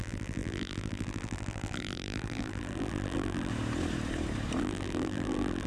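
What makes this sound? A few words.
dirt bike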